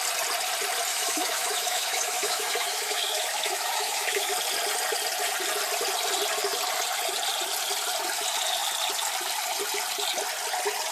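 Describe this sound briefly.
Steady splashing and bubbling of aquarium water churned by the tank's filter.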